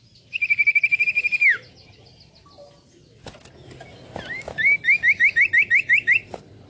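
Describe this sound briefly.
Common iora singing: two runs of quick looping whistled notes.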